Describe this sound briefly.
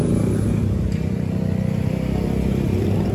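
Heavy diesel engine running steadily at an even, low pitch.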